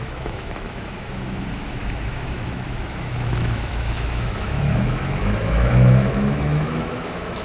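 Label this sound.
car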